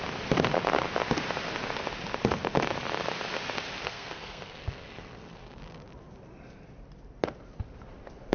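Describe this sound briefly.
Dense barrage of fireworks shells bursting, with overlapping booms and crackle.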